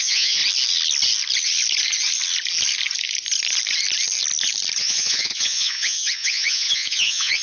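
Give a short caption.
Swiftlet-farming lure recording of edible-nest swiftlet calls, an old-style ('jadul') call track mixed with a roosting ('inap') call track: dense high chirping laced with rapid clicks.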